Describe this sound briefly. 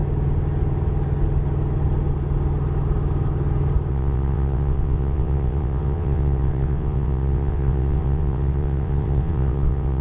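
Harley-Davidson Road Glide ST's Milwaukee-Eight 117 V-twin engine running steadily, a low even engine note with no change in pace.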